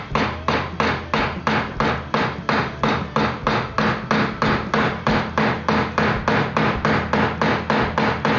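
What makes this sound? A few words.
hammer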